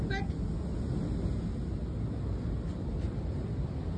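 Steady low rumble of ocean surf, with wind buffeting the microphone.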